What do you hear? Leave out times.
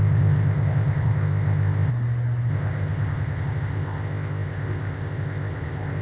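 Steady low hum of reef aquarium equipment, pumps and fans running.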